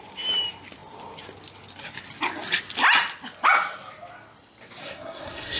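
Two small-to-medium dogs play-fighting, with a few short, sharp barks; the loudest come about three seconds in and again just after.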